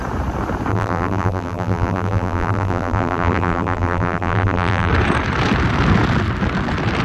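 Road and wind noise of a moving car: a steady rumble with a rushing hiss, growing louder about midway and easing slightly near the end.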